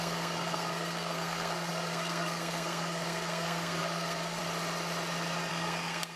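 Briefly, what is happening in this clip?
Bridgeport vertical milling machine running, with a steady motor hum and whine from the motors, including the small power-feed motor that drives the table.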